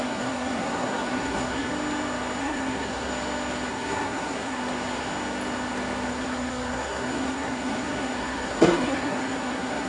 Madeley, Telford and Wrekin, UK - Central ambience near build area
Harmonically beautiful and complex factory ambience. Recorded with Roland R-26 using two of the built in microphones in XY configuration. Industrial sized 3D printers work night and day producing ever-changing products in a vast hangar style space.